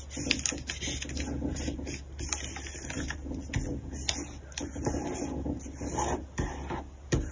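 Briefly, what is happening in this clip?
A sheet of notebook paper being folded and creased by hand: faint, irregular rustling and rubbing as the folds are pressed flat.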